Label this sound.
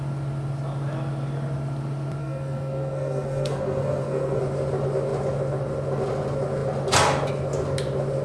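shake table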